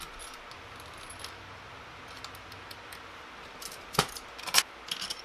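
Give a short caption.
Small metal hardware clinking against a stack of steel plates as it is worked by hand with a hex key and locking pliers.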